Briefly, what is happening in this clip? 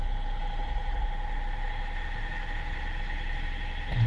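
A scuba diver breathing through a regulator underwater.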